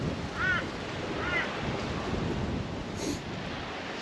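Wind buffeting the microphone over the wash of waves on the shore, with a few short high chirps about half a second in and again about a second later.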